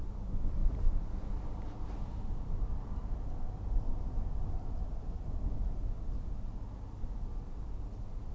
Dungeness National Nature Reserve, Romney Marsh, Kent, UK - waiting for a train that never comes
I waited for quite a long time for the 3.30 from Romney to pull into view; I wanted to record its lonesome whistle ringing out against the bleak and treeless sky. But the train never came. Instead I found myself leaning on the station fence and listening to the dull drone of the power station, the shifting wind, the emptiness and the quiet. The occasional seagull chips in but the main sounds here are of the wind whipping about. Dungeness reminds me of the Wild West somehow. And standing at the station listening intently to the quiet sounds, I felt like I was in that amazing movie - Once upon a Time in the West. Mark and I kept singing the harmonica refrain from that film to each other as we traipsed back, no train to be found.
31 January 2015